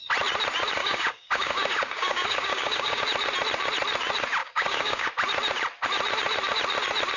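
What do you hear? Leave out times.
HK416D gel blaster firing at a target board.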